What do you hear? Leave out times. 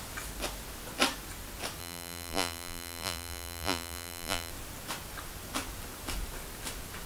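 Close, faint mouth sounds of someone chewing stir-fried bean sprouts and beef.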